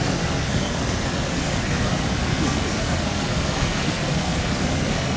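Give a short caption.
Steady rush of river water running over rocks and rapids.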